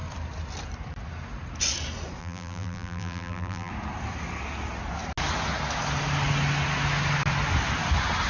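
Road traffic noise: a steady rush of passing cars with a low rumble, getting louder in the second half as a vehicle goes by.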